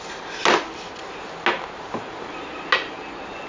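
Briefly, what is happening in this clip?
Small serving trays, one wooden and one white, knocking and tapping as they are handled, set down and stacked on a wooden cabinet top: a string of sharp, irregular knocks.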